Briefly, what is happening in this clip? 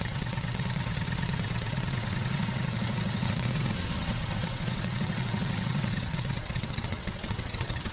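Vintage motorcycle engine running at idle on its stand, the speed changing a few times.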